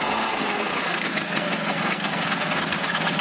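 Case lawn tractor's 20 hp Onan twin-cylinder engine running steadily on a priming charge of gas poured into it, after long storage; the owners suspect a weak fuel pump or a carburetor that needs cleaning.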